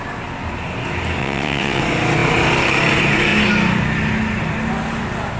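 A motor vehicle passing by: its engine noise swells to its loudest about two and a half seconds in and then fades away.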